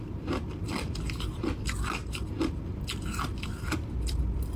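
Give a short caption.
Crushed ice being bitten and chewed close to the microphone: a quick, uneven run of sharp, crackling crunches.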